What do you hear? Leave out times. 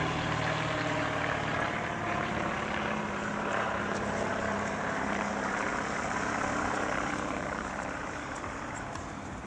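SIAI-Marchetti SF-260's six-cylinder Lycoming piston engine and propeller in flight.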